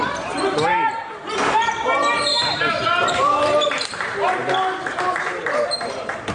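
Basketball game on a hardwood gym court: the ball dribbling, sneakers squeaking and players' voices, with no break in the sound.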